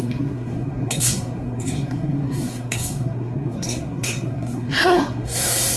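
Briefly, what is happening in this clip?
Metal fork clinking and scraping on a ceramic plate with short slurps of spicy instant noodles, over a steady low hum.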